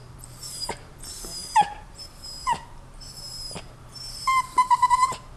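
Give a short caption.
Italian greyhound whining: a run of thin, high-pitched short whines.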